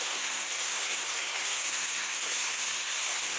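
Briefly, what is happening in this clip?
N-gauge model train (TOMIX 103 series) running along the track, a steady rushing hiss of wheels and motor that fades as it moves away.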